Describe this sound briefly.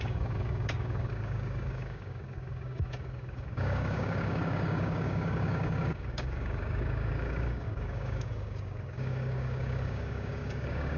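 Farm tractor engine running steadily, with the sound changing abruptly several times. It grows louder.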